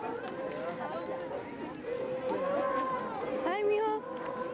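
A walking crowd talking at once, many voices overlapping, with some voices holding long, steady notes through the middle.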